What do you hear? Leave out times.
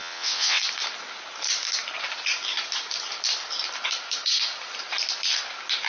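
Baked shrimp's shell crackling and snapping as it is peeled by hand.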